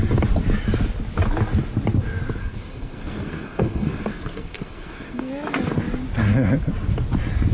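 Hands and boots knocking and scraping on rock during a scramble, a run of sharp clicks and knocks. A person's voice sounds briefly about five and a half to six and a half seconds in.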